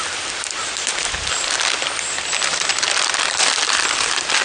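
Dry, fluffy plant seed heads crackling and rustling as they are plucked by hand and pushed into a cloth pouch, with many small sharp crackles that grow denser about halfway through.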